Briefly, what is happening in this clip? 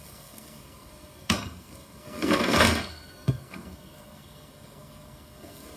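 A silicone spatula scooping cooked baingan bharta out of a non-stick pan and onto a ceramic plate: a few sharp scrapes and knocks.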